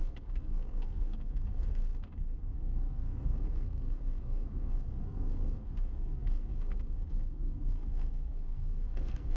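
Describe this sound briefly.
A motor vehicle under way on a road: steady low engine and road noise, with many small knocks and rattles throughout.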